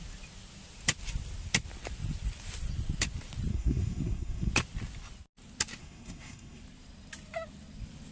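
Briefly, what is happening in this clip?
Digging hoe chopping into loose red soil around a bamboo shoot: a run of sharp, irregular strikes with soil being loosened and scraped.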